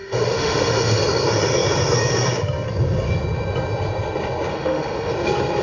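Train running through a tunnel: its loud noise comes in suddenly about half a second in and holds steady.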